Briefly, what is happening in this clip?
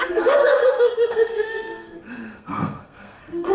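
A woman's laughter: a run of quick chuckles.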